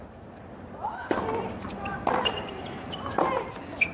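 Tennis rally: sharp strikes of racquets on the ball, roughly once a second and three in all, starting about a second in, each shot followed by a player's grunt.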